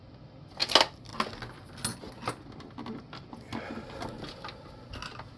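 Small hard parts being handled on a workbench: a few sharp clicks and light rattles, the loudest about half a second in, then quieter knocks and rustling.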